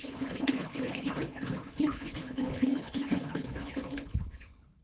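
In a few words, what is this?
pouring liquid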